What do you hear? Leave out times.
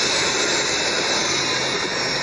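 A train braking: a steady, loud roar of brakes and steel wheels grinding on the rails, with a faint squeal above it.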